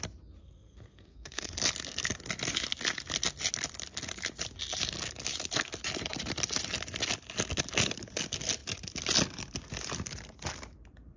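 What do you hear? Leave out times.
A foil Yu-Gi-Oh booster pack wrapper being torn open and crinkled by hand.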